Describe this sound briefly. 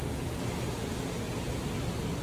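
Ferry engine running with a steady low hum, with water rushing past the hull and wind on the microphone.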